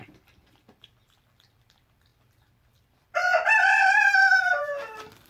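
A rooster crowing once, loud and close: a long held note starting about halfway in that steps down lower near the end.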